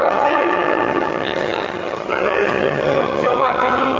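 Men's voices calling out across an indoor five-a-side football pitch during play, with a short lull about halfway through.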